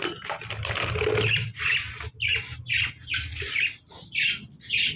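Budgerigars in a wire cage: a flurry of wing flapping and rustling as the birds are handled, then a string of short, high chirps about twice a second.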